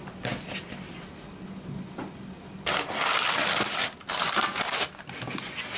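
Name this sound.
parchment paper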